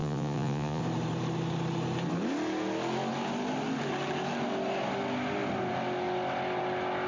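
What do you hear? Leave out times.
Drag-racing street car engines: loud steady revs on the starting line.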